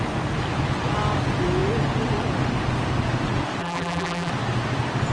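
Steady rushing and splashing of a fountain jetting into a pond, with a low steady hum beneath and faint distant voices.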